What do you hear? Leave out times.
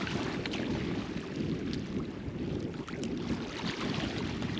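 Wind buffeting the microphone at the seashore, a rough steady rumble.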